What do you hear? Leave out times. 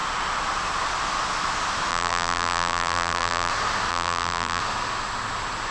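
A steady, even hiss with no separate sounds standing out.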